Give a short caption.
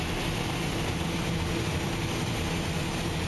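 Lexion 595R combine running while harvesting corn, heard from inside its cab: a steady engine and machinery drone with a low hum.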